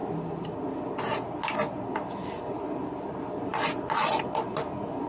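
Kitchen knife blade scraping minced garlic across a bamboo cutting board, in short rasping strokes: a few about half a second in, then a louder quick cluster past the middle.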